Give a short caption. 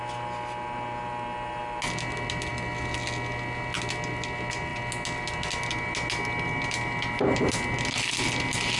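Cooked rice stir-frying with gochujang in a nonstick frying pan: sizzling, with wooden spatulas scraping and tapping against the pan.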